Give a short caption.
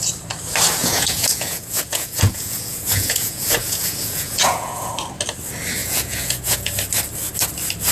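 Hands fitting a shrink-wrapped lithium battery pack into an electric scooter's deck and handling its wiring connectors: scattered sharp clicks and knocks with short bouts of rubbing and rustling.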